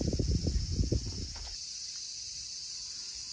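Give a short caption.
Steady high-pitched insect chirring, under irregular low rumbling bursts that are the loudest sound.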